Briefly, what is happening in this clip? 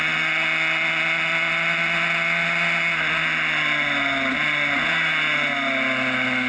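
Yamaha YZ85 two-stroke single engine in a Honda RS125 race bike running at high revs on track, its pitch rising and falling with the throttle.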